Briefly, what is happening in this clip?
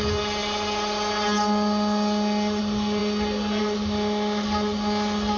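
CNC router spindle running with a steady whine as its bit carves a relief into a wooden panel, over an uneven low rumble from the cut.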